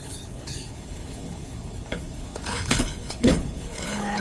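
Metal clinks and clanks of a long steel wrench bar working the wheel nuts of a truck wheel, with a few sharp strikes at about two, three and three and a half seconds in.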